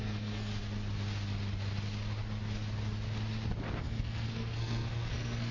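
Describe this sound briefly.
Boat engine droning steadily under the rush of water spray and wind buffeting the microphone.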